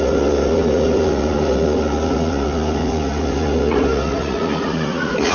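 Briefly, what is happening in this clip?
A break-test machine's motor runs with a steady hum while it loads a 3D-printed composite PLA-carbon fibre part.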